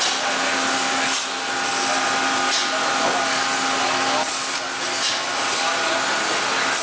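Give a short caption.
Vemag 500 filler and its meat-processing line running.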